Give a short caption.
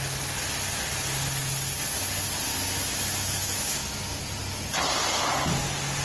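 Hot-water carpet extraction wand working over carpet: a steady machine drone and suction hiss from the extractor.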